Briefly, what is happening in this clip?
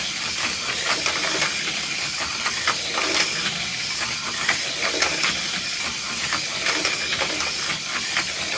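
Battery-powered Hot Wheels Speed Chargers toy cars racing round a plastic track, giving a steady hissing rattle full of small clicks.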